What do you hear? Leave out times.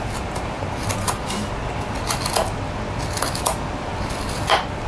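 Hook knife cutting into birch wood, hollowing out the bowl of a wooden cup.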